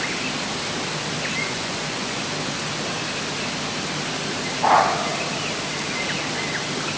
Каптаруны, Беларусь - The Roe
The roe is screaming in nearby Sleepy Hollow
collection of Kaptarunian Soundscape Museum